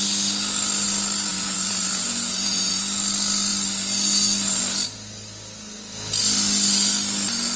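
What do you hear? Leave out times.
Bristle brushes scrubbing a finned metal part in soapy water in a metal basin, a steady rubbing with a couple of louder scrapes.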